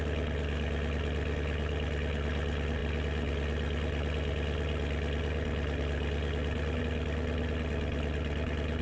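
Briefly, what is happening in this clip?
2016 Chevrolet Camaro SS's 6.2-litre LT1 V8 idling steadily through its stock exhaust, heard at the tailpipes.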